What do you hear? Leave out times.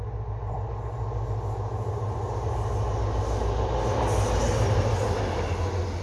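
Korail diesel locomotive hauling a Mugunghwa-ho passenger train past at speed: a low engine drone with the rolling noise of the train.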